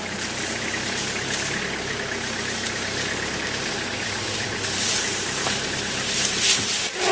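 A vehicle engine idling steadily. Near the end the engine sound stops abruptly and a louder, higher pitched sound begins.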